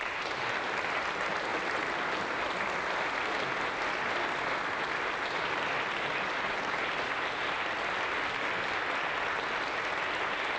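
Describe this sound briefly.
Audience applauding.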